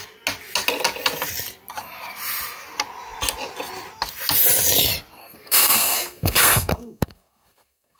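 Rubbing and scraping handling noise with scattered sharp clicks as plastic toy bricks are moved across a wooden table close to the microphone, cutting off to dead silence about seven seconds in.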